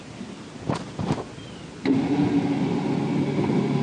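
Two light clicks about a second in, then an electric winch motor on a Bad Boy Buggy's front bumper runs steadily for the last two seconds, letting a raised golf cart back down, and stops abruptly when the switch is released.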